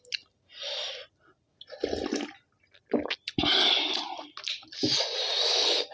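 Chicken soup being slurped from a bowl in about four short sips, with a couple of sharp clicks between them.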